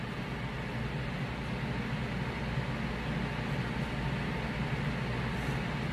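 Steady background noise with a low hum underneath, unchanging throughout, with no distinct handling sounds.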